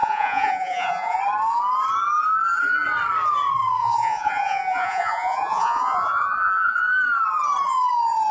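Emergency vehicle siren on a slow wail, its pitch rising for about two seconds and falling for about two, over and over.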